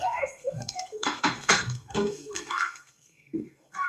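Indistinct talking, with a plastic potato-chip bag crinkling as it is handled for a moment about a second in.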